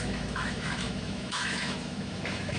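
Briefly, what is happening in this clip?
Kitchenware being handled: small clinks and knocks of dishes and utensils.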